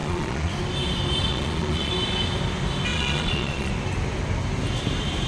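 Steady low rumbling outdoor noise, with faint high chirps above it for a couple of seconds.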